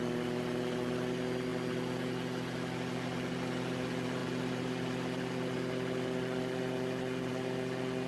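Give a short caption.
Quicksilver ultralight's engine and pusher propeller running steadily in cruise flight, heard from the open seat.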